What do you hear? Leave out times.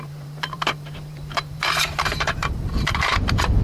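Metal parts of a 12-gauge pump shotgun clicking and clacking as it is handled and put back together after field-stripping. Separate sharp clicks come first.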